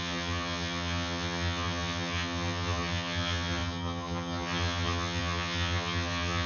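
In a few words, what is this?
wind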